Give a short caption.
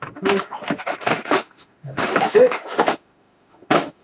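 Trading-card hobby boxes being opened and gold foil card packs handled: a string of short, irregular crinkles, rustles and cardboard scrapes.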